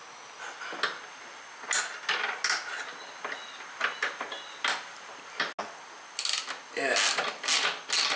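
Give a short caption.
Metal clicks and clinks of a wrench working the bolt and nut of an idler pulley on a mower deck's metal bracket.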